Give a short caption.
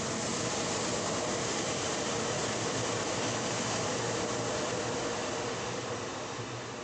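A vehicle passing by.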